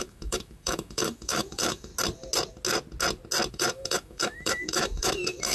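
Small hand tool scraping paint from the edge of a diecast model truck's cattle-box body in quick, uneven strokes, about four a second, to clear excess paint so the parts fit together.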